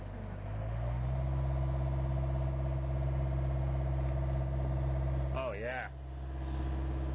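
John Deere digger's diesel engine revving up about half a second in, then running steadily at raised revs.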